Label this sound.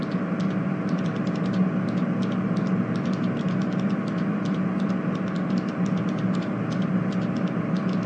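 clicking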